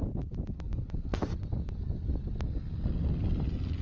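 Wind buffeting the microphone as a heavy, uneven low rumble, with a run of sharp clicks and crackles in the first second and a half.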